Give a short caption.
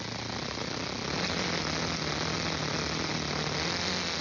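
LEGO vacuum engine, an inline-four with square-head valves, being revved.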